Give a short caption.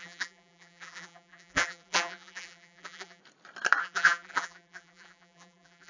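Hard plastic parts of a shower head clicking and rattling as they are pried apart by hand, in irregular clusters of sharp clicks.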